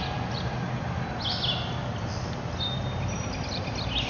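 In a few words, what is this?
birds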